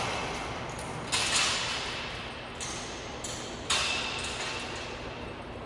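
Overhead sectional garage door being pushed up by hand, its panels and rollers running up the tracks in three noisy surges about two seconds apart, each dying away. A couple of light knocks near the end.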